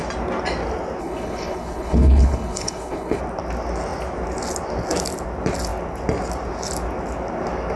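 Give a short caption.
A person eating rice and fritters with her fingers from a plate: chewing and biting.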